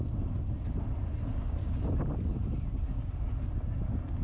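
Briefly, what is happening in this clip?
Wind buffeting a handlebar-mounted action camera's microphone on a moving vintage road bicycle, with steady tyre rumble and frequent short knocks and rattles from the rigid, unsuspended bike going over bumps in the trail.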